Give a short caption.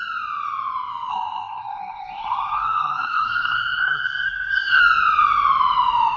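Emergency vehicle siren wailing.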